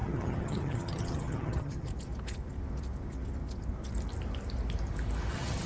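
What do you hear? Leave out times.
Metal chopsticks tossing and lifting noodles coated in a sticky spicy sauce on a plate: faint wet squishes and light clicks scattered throughout, over a steady low hum.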